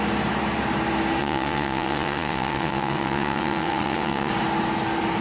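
Bucyrus-Erie 54B crawler crane's engine running steadily under load as it hoists a clamshell grab gripping a rock boulder, a constant hum with no change in pitch.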